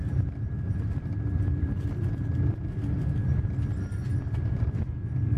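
Steady low rumble of a moving vehicle heard from inside its cabin, with a faint steady high whine over it.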